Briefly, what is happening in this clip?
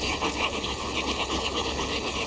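Ten-month-old Akita puppy panting while mouthing at a hand.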